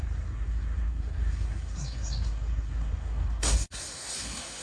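Open-field ambience with a low steady rumble, and two short high bird chirps about two seconds in; a brief rustling burst near the end.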